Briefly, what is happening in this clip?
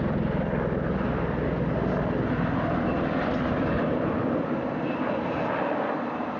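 Military helicopters and an MV-22 Osprey tiltrotor flying past low overhead: a loud rotor and turbine drone whose low pitch slides down as they pass.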